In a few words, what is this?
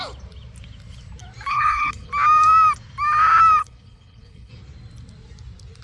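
animal call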